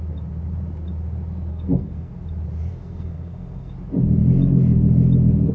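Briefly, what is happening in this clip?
Semi-truck diesel engine and road noise heard from inside the cab while driving: a steady low rumble.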